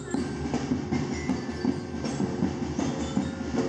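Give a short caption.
Many homemade plastic-bottle shakers on sticks rattling together as a crowd of children swings them, a dense continuous clatter.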